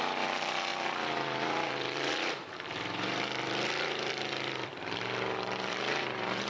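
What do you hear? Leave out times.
Formula Offroad buggy's engine held at steady high revs.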